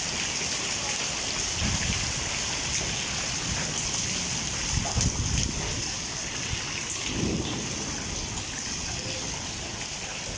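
Heavy rain falling steadily onto a flooded concrete street, with water pouring from a spout and splashing into the floodwater.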